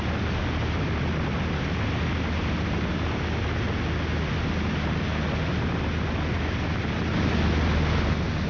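Cessna 172 light aircraft in flight: the piston engine and two-blade propeller drone steadily, mixed with a heavy rush of wind on an outside microphone, briefly swelling louder near the end.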